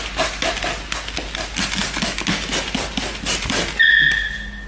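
A hand trigger spray bottle of tack solution pumped rapidly, a quick run of spritzing clicks at about five or six a second. About four seconds in, a short high squeak rings out and fades.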